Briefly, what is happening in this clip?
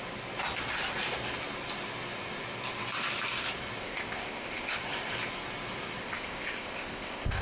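Scattered light clicks and clinks over a steady faint room hum.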